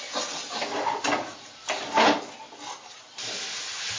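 A metal spatula scraping and stirring a thick spice paste around a kadai in a series of irregular strokes, the loudest about two seconds in. The masala is being fried down (bhuna) with a splash of water.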